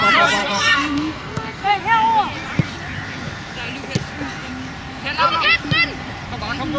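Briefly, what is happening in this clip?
Youth footballers shouting and calling to each other across an open pitch, in scattered bursts, with a few short knocks of the ball being kicked.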